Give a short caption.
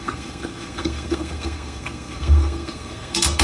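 Hex key working the bolts out of a pitbike brake disc.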